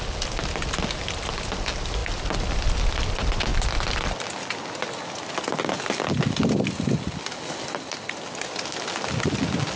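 Raindrops ticking irregularly on the fabric of a pop-up hunting blind, over a low rumble that cuts off abruptly about halfway through; the scattered drip ticks continue after that.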